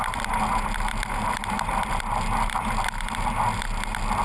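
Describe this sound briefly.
Polaris RZR 800 side-by-side's twin-cylinder engine running steadily, heard from on board, with constant rattling and knocking from the machine jolting over a rough snowy track.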